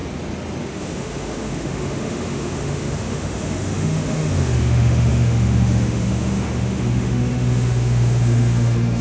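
A machine motor comes up about four seconds in and runs with a steady low hum over a background of rushing noise.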